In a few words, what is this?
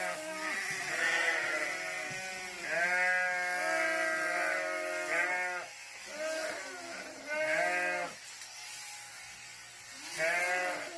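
sheep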